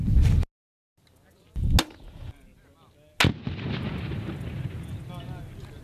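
40 mm grenade launcher firing: three loud reports. The first is cut off abruptly after about half a second, the second comes about two seconds in and the third about three and a half seconds in, followed by a steady outdoor hiss.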